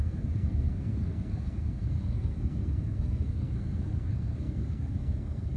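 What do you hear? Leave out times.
Continuous thunder from a lightning storm: a constant low rumble like a freight train going by, with no separate claps.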